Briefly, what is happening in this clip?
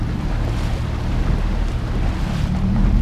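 Small motorboat under way, its engine running steadily, with wind and water noise.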